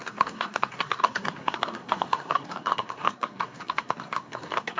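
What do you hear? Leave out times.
Hooves of three Shetland ponies driven abreast in a trandem, clip-clopping at a walk on a tarmac road: many overlapping hoofbeats in a continuous, even rhythm.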